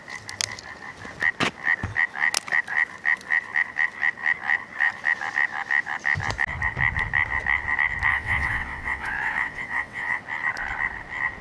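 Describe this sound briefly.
A chorus of frogs calling in fast pulsed trills throughout.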